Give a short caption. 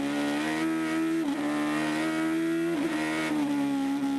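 Wolf GB08F1 race car's engine, recorded onboard, revving hard through the gears. Its pitch climbs under acceleration, drops at each upshift and jumps between changes through the bends.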